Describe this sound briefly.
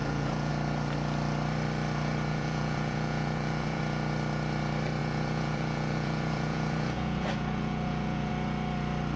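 Champion 27-ton log splitter's small gas engine running steadily.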